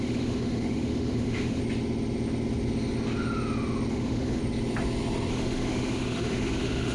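Interior hum of a Tokyo Metro Tozai Line train standing with its doors closed: steady electrical and mechanical running noise, with a few faint tones gliding in pitch. About three-quarters of the way through, a loud hiss begins.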